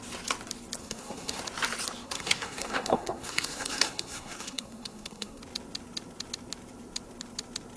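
Paper notepad pages rustling as they are flipped over, loudest about one and a half to three and a half seconds in, over steady, even clock ticking.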